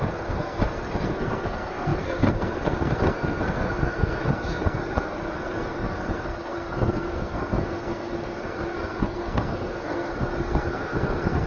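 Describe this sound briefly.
Cruiser motorcycle engine running steadily while riding at road speed, with wind rushing past the recorder.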